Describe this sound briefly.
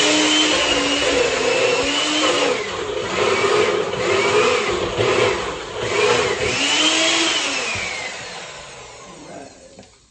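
NutriBullet personal blender grinding Flamin' Hot Cheetos into crumbs.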